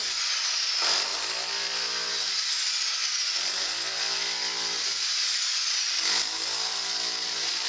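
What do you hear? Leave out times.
Electric rotary hammer with a flat chisel bit hammering continuously, chipping concrete render off a hollow-block wall.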